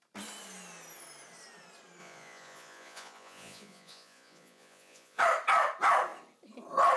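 A vacuum cleaner's motor whines down in pitch and fades, starting suddenly about half a second in. Then a dog barks at the vacuum cleaner: about four loud barks in quick succession over the last two and a half seconds.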